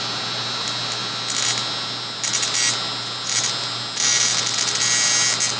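Violet wand with a curved glass electrode buzzing steadily, with bursts of sharp crackling as it sparks against skin: a few short ones from about one and a half seconds in and a longer run from about four seconds in.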